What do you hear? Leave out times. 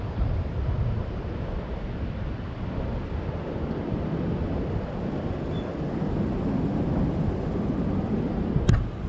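Wind rumbling on the microphone over a steady wash of beach surf.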